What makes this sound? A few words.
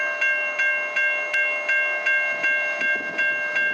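crossing bell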